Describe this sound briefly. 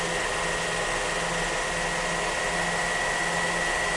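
Tatra 805 military truck's air-cooled V8 petrol engine running steadily while cruising at about 50 km/h, heard from inside the cab, with a steady high whine over the engine note.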